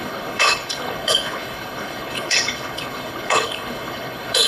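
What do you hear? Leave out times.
Metal fork and spoon clinking and scraping against a ceramic plate while eating. There are scattered sharp clinks.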